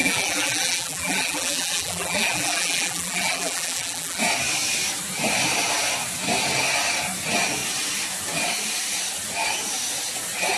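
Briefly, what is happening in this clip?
Automatic cup screen printing machine running: a steady hiss with a quick, even rhythm of repeating mechanical strokes as it cycles through cups.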